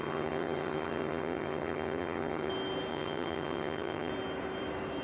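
Large Fendt tractor's diesel engine running steadily at close range, a loud even drone with a constant whine in it; a thin high whistle joins about halfway through.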